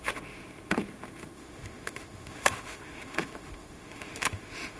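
Dry bark cracking and snapping as it is pried and broken off felled logs by hand: irregular sharp cracks, about eight of them, the loudest about two and a half seconds in.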